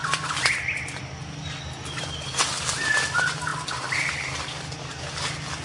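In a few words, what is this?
bird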